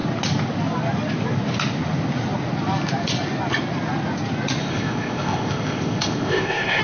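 Steady outdoor background noise with sharp clicks roughly once a second, and a short horn toot near the end.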